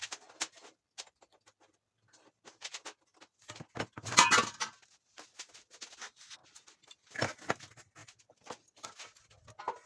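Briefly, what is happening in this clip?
Scattered clicks and knocks of tools and metal parts being handled on a workbench.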